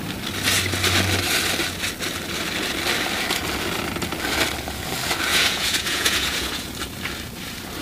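Paper napkin crinkling and rustling in the hands, coming and going for several seconds, with one sharp click near the end.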